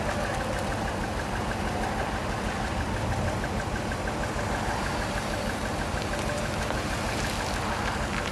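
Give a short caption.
Car engine idling steadily.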